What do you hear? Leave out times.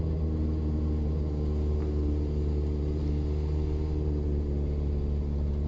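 Suzuki Hayabusa's inline-four engine running at low revs, the motorcycle ridden slowly through town.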